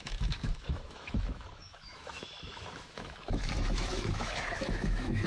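Knocks and clatter on a fiberglass bass boat's deck as a landing net is picked up and handled, then about two seconds of louder rumbling noise that stops suddenly.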